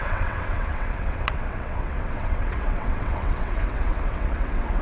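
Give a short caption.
Jet airliner's turbofan engines.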